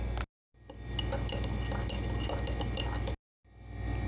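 Metal spoon stirring in a ceramic mug, clinking irregularly against the side. The sound drops out to silence briefly about half a second in and again near the end.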